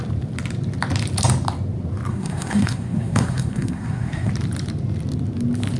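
Water-bead stress ball being squeezed and rubbed against a wooden tabletop, giving faint, scattered crinkly crackles and squishes, with a sharper crackle about a second in.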